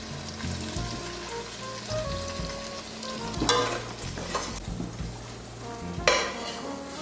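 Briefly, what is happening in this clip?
Steady sizzling hiss of turkey pot pie filling cooking in a pot on a lit gas burner. Several short clatters and rustles break through it as the chunky filling of potatoes, carrots and turkey is pressed into pie crusts by a gloved hand.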